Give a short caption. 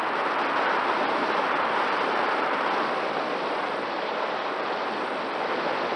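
Air rushing over the onboard camera's microphone on a Mini Talon RC plane in flight, with the brushless electric motor's faint steady whine underneath.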